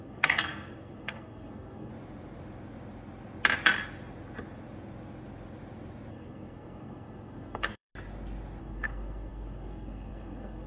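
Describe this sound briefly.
Ingredients being tipped into a stainless-steel stand-mixer bowl, with four short ringing clinks of dishes against the metal bowl.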